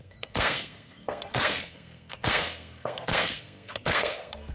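Five suppressed 9mm shots from an AK-9 carbine fired through a JK Armament solvent trap converted to a suppressor, in a four-baffle configuration. The shots are fired in slow, even succession, roughly one a second, each sharp with a short decaying tail.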